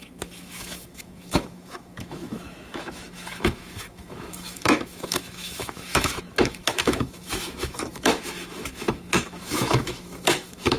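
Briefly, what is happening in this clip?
Hands handling a hard-plastic carry case and its contents: a string of clicks and knocks from plastic parts.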